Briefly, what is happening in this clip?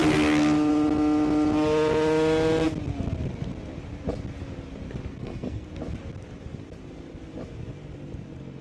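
A 2018 TM SMR 125 two-stroke supermoto with an HGS aftermarket exhaust, accelerating hard through the gears.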